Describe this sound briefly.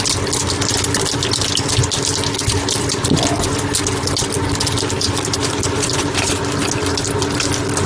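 A group of opossums eating noisily from a bowl: a dense run of small wet smacks and clicks from many mouths, over a steady low hum.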